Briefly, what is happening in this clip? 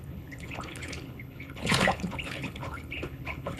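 Ducklings splashing and paddling in shallow water in a plastic tub: irregular small splashes and drips, with a few louder bursts of splashing.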